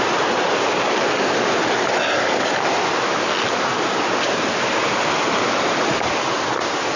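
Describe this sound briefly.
Mountain stream rushing and cascading over boulders, a steady even rush of water.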